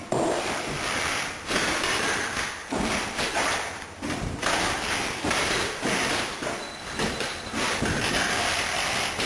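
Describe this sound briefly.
FinishPro automatic drywall taper in use: drawn-out scraping and rustling of tape and mud, broken by frequent sharp clicks and knocks from the tool.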